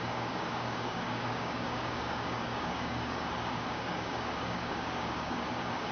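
Steady outdoor night background: a low, even hum under a hiss, with a thin constant high-pitched whine and no distinct events.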